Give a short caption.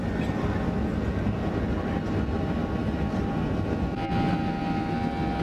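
Boeing 737 jet engines at takeoff thrust, heard from inside the cabin.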